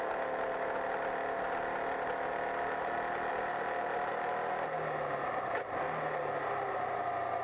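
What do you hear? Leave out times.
Open-wheel race car engine heard from an onboard camera, running hard around a circuit.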